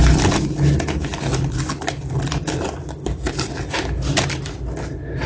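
Foil trading-card booster pack wrapper crinkling as it is peeled open by hand: a run of faint crackles, busiest at first and thinning out toward the end.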